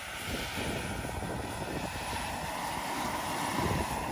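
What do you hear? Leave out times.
Turbine-powered model helicopter (Vario Hughes 500 with a JetCat PHT 3 gas turbine) running at flight power: a high turbine whine over the rush of the main rotor as it hovers low and sets down on grass.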